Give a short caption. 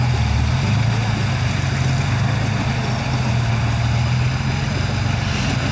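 Off-road vehicle engine running steadily at low revs.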